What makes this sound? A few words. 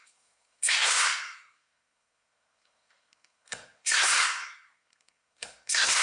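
air stapler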